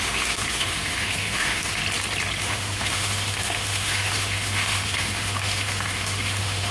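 Pieces of red snapper head shallow-frying in oil in a non-stick wok as they brown: a steady sizzle with many small crackling pops of spitting oil. A low steady hum runs underneath.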